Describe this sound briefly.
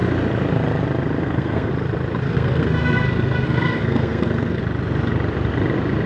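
Motor scooter riding through city traffic: steady engine and road noise, with short vehicle-horn toots now and then.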